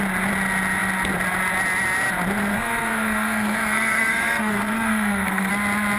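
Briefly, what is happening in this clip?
TM K9B 125cc two-stroke shifter kart engine at racing speed, its note climbing in pitch again and again as it pulls up through the gears and dropping back between climbs.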